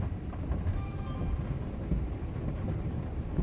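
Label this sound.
vehicle interior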